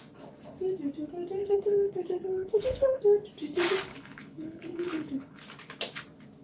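A person's voice away from the microphone, wordless and distant, rising and falling for a few seconds. Several sharp clicks and knocks come in the middle, along with one short hiss.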